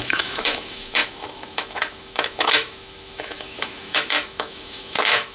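Light, irregular metallic clicks and taps of a small screwdriver working against a metal wallet frame as it is pressed into place, with a louder clack near the end.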